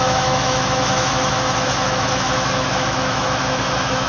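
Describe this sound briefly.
Combine harvester running at work while harvesting barley.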